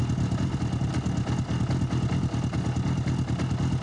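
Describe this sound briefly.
Motorcycle engine idling steadily.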